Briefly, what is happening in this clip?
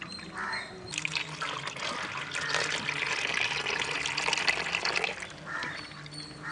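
Thick blended black-grape juice poured in a thin stream into plastic cups, one cup after another; the splashing rises in pitch as each cup fills.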